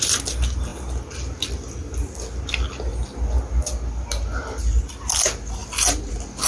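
Close-up crunching and chewing of tortilla chips topped with sloppy joe meat: soft crunches at first, then three loud crunches in the last two seconds.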